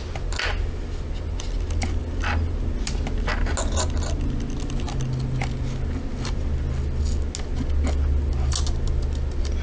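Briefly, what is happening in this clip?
Small metal flathead screwdriver tip clicking and scraping against the plastic around an HP Stream laptop's hinge as it is pushed through the adhesive tape over the hinge screw.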